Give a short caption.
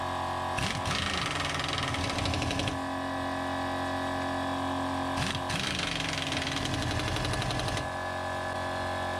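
Pneumatic impact wrench tightening wheel nuts: two short loud bursts.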